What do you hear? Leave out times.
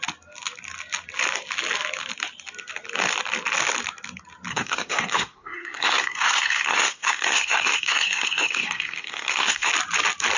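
Glossy plastic candy wrappers of Treat Choco Lolli packets crinkling as they are squeezed and rubbed together in the hands, an irregular crackling that comes and goes.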